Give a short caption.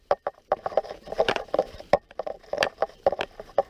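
Mountain bike rattling and clattering over a rough, root- and leaf-strewn trail, with many quick irregular knocks and jolts from the frame and handlebar mount.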